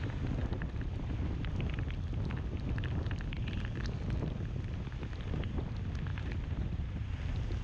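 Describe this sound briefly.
Steady low rumble of road and wind noise from a car driving on a wet road, with scattered light ticks throughout.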